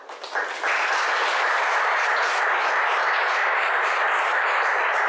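Audience applause: a few scattered claps at first, then, about half a second in, it fills out into dense, steady clapping from the whole room.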